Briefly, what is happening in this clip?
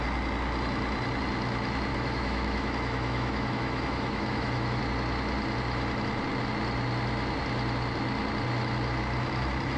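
Yanmar 6CZ six-cylinder turbocharged marine diesel running steadily on its test run after servicing.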